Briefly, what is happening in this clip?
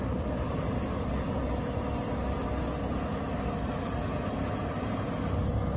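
Case IH 8260 Axial-Flow combine running steadily, its diesel engine and machinery making a continuous hum with several steady tones.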